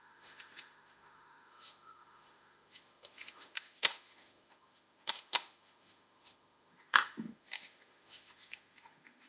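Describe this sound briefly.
Plastic and metal parts of an opened CD-ROM drive being handled and worked with a screwdriver: irregular clicks, taps and short scraping rustles.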